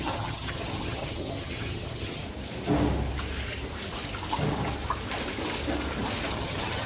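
Water from a hose spraying and splashing onto a bull's hide as it is washed, a steady hiss. A single sharp knock about three seconds in.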